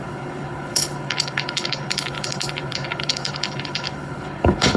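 Poker chips clicking against one another as they are picked up and stacked by hand on a felt craps layout: a quick run of small clicks, with a sharper knock about a second in and a louder clatter near the end.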